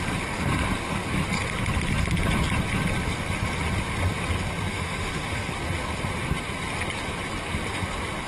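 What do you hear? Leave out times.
Steady rush of a shallow mountain torrent running over stones, with wind rumbling on the microphone.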